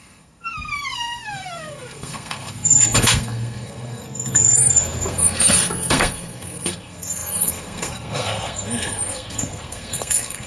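Outdoor pre-dawn ambience: a falling call near the start, short high bird-like chirps scattered through, and two sharp knocks, one about a quarter of the way in and one about halfway, over a low steady hum.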